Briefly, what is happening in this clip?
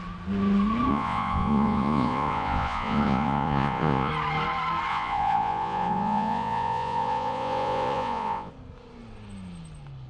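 Ferrari 458 Italia's V8 engine revving up and down as the car spins donuts, with the tyres squealing in a wavering screech.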